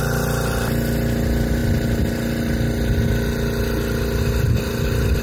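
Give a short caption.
Hookah dive compressor running steadily with an even drone, supplying air to the diver's hose. A few light knocks come in during the later part.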